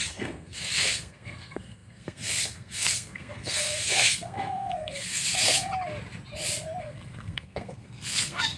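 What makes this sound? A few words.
animal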